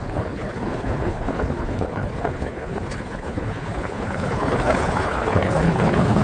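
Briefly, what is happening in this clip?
Wind rushing and buffeting over the microphone on a moving scooter, with road noise beneath.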